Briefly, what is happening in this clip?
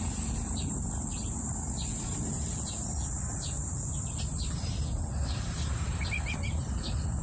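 Insects chirring in a steady, high-pitched drone over a low rumble, with scattered faint ticks.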